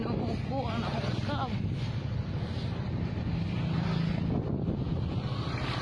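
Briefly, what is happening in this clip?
A vehicle engine running steadily while moving, with wind buffeting the microphone.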